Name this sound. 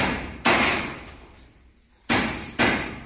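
hammer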